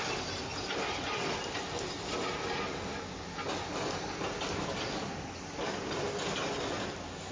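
Hydraulic excavators working demolition rubble: a steady diesel engine drone with frequent knocks and crunches of broken concrete.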